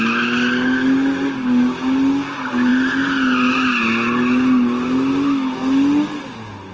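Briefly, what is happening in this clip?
BMW E30 doing a smoky burnout: the engine is held at high revs while the rear tyres squeal in a wavering pitch.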